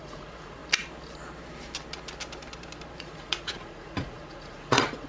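Hand hole punch working through the sheath's layers to make rivet holes: a sharp click about half a second in, a run of small clicks, a dull thump, then a cluster of louder knocks near the end.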